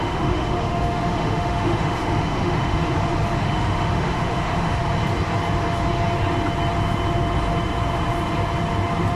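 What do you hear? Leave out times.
Siemens VAL 208 rubber-tyred automatic metro train accelerating, heard from inside the front of the train.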